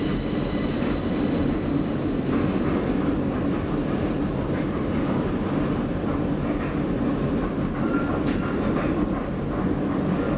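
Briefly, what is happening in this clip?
A 1984 KONE inclined elevator car travelling along its inclined track: a steady, even rumble of its wheels on the rails.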